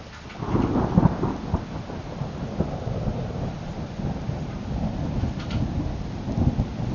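Thunder rumbling low and continuously with rain, setting in suddenly about half a second in.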